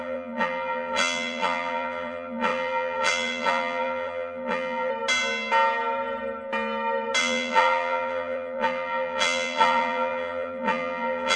Rue du Maréchal Foch, Brillon, France - Brillon (Nord) - église St-Armand
Brillon (Nord)
église St-Armand
Volée cloche grave + tintement cloche aigüe